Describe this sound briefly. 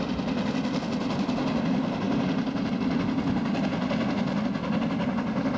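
Harz narrow-gauge steam train, with 2-10-2 tank locomotive 99 7241-5 pulling coaches, approaching and passing at close range.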